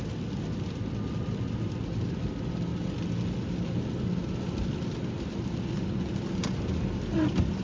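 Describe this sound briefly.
Car driving, heard from inside the cabin.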